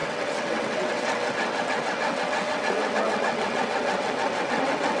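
Laser cutter running as it cuts into hot dogs: a steady whir with a fast, even ticking from the moving head.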